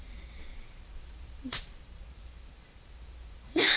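A single sharp click a little before halfway through, over a low room hum, then a girl starts talking just before the end.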